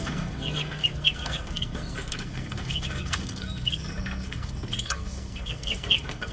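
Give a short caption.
Muscovy ducklings peeping in three short runs of quick, high peeps, over a steady low hum.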